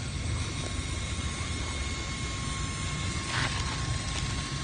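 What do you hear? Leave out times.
Electric drive of a 1/10-scale Axial SCX10 RC rock crawler whining steadily as it crawls over gravel and rocks, over a low rumble.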